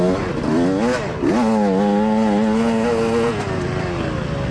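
Dirt bike engine revving up and down under throttle, climbing sharply about one and a half seconds in, held high for about two seconds, then easing off.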